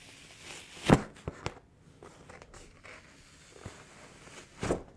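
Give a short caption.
Apple iMac's paper protective wrap being peeled and pulled off. It rustles softly.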